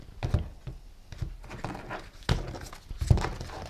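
A deck of tarot cards being handled and cut on a wooden table: a few separate soft knocks and taps of the card stack against the wood.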